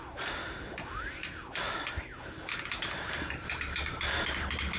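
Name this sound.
hum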